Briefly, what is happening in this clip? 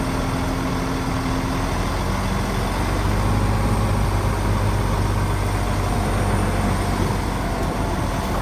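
Heavy diesel engine of an earthmoving machine running steadily.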